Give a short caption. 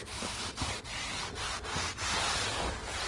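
A microfibre cloth rubbed back and forth over the freshly sanded bottom paint of a boat hull, wiping away the sanding dust: a dry rubbing in repeated, irregular strokes.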